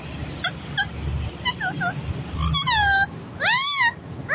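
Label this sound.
parakeet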